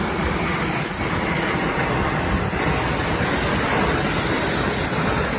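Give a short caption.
Ocean surf breaking and washing over rocks below a cliff, a steady roar of waves.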